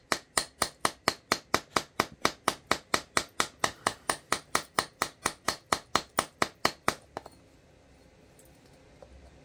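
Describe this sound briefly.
Flint being knapped.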